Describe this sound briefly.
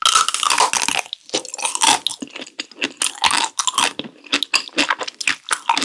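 Close-miked eating of a chocolate-coloured dessert: bites and steady chewing full of crisp crackles.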